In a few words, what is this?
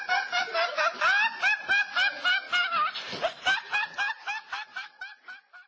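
laughter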